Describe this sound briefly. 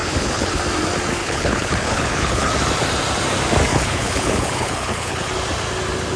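Motor scooter engine running steadily at riding speed, with tyre and wind noise and other scooters and cars passing on the road.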